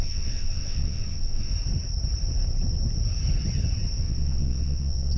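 Steady, high-pitched chirring of night insects under a loud, uneven low rumble on the microphone.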